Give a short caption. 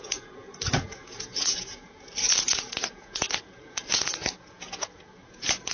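Blue painter's tape being peeled off a rigid plastic card holder and a trading card worked out of it.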